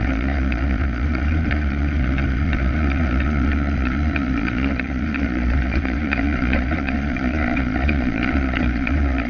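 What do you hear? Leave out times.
ATV engine running steadily while the machine rides along a dirt trail, heard close up from a camera mounted on the ATV itself: a constant low engine drone with no marked revving or pauses.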